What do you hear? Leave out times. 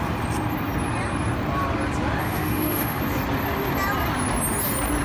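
Steady city street traffic noise with people talking in the background.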